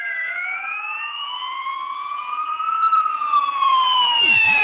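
Police escort sirens wailing, two or more slow rising-and-falling tones overlapping out of step, growing louder as they approach.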